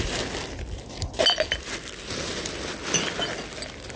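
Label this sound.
glass clink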